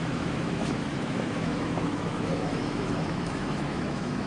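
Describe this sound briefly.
Street traffic ambience: a steady hum of car engines from slow, queued traffic, with indistinct voices of passers-by.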